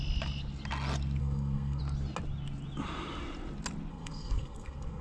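Hands unhooking a largemouth bass in a plastic kayak: scattered clicks, knocks and rustling, with one sharp click about two and a half seconds in.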